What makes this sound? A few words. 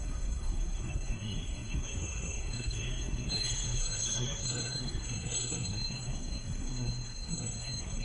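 wind chime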